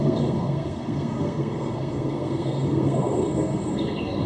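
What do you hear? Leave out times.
Wild birds calling over a steady low background rumble.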